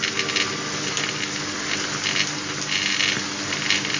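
Steenbeck flatbed editing table running 35 mm film: a steady hum and whir from its motor and film transport.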